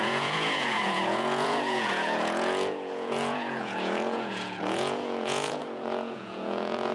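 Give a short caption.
Dodge Charger engine revving up and down over and over while the rear tires spin and squeal through donuts on the asphalt.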